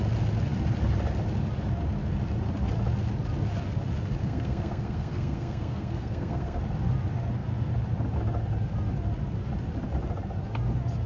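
Lorry's diesel engine running steadily, heard from inside the cab, with tyre noise on a wet road.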